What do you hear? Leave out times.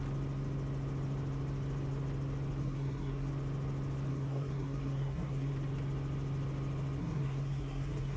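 Helicopter running with a steady, unchanging drone: a constant low hum over the even rush of engine and rotors.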